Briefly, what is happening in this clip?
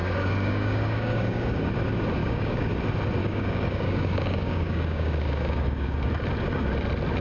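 Onboard a motorcycle at speed on a racetrack.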